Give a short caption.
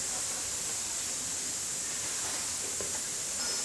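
Beef cutlets sizzling in hot oil in a steel wok: a steady, loud hiss of searing meat.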